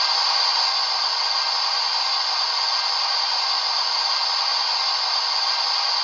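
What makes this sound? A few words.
model locomotive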